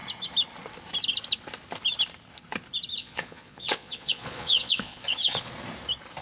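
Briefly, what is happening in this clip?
A flock of young Barred Rock chicks peeping.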